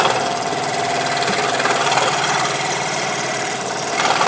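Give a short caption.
Scroll saw running steadily, its blade reciprocating with a fast mechanical chatter, cutting through a wooden intarsia piece.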